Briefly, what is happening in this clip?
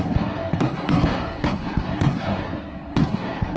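An aerial fireworks display bursting: a rapid, irregular series of sharp bangs, each trailing off in an echo.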